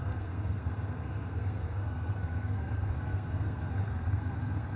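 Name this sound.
rumble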